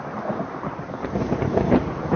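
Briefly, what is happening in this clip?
A long roll of thunder.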